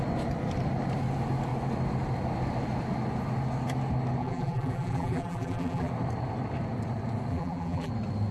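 Car engine and road noise heard from inside the cabin while driving: a steady low hum that dips lower in pitch near the end.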